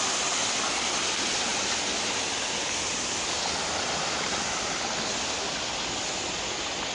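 Mountain stream water running over and between boulders, a steady rushing without change.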